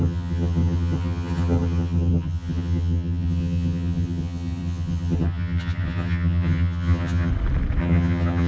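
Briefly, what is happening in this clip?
Wind buffeting the action camera's microphone as a Yeti SB66 mountain bike descends a dirt trail at speed, with tyre noise underneath.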